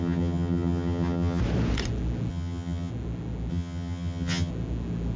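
Two sharp clicks about two and a half seconds apart, over a steady low room hum.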